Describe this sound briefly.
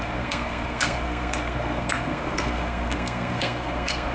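Close-miked chewing.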